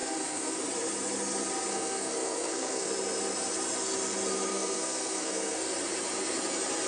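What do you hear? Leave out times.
Bandsaw sawing a wet, green elm log in half lengthwise.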